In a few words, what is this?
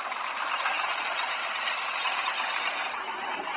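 bus horn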